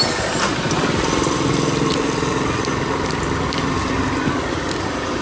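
An electric motor on a Toyota minivan, set running from the remote key fob, whirs steadily for about three and a half seconds, starting about half a second in. A few light clicks sound along the way.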